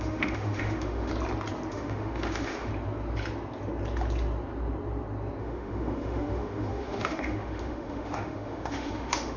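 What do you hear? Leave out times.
Wooden spatula stirring a liquid gelatin mixture in a rice cooker's inner pot: wet sloshing and swirling, with scattered short knocks and scrapes of the spatula against the pot.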